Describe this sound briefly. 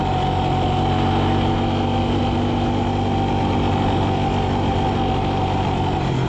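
Quad bike (ATV) engine running under way at a steady speed.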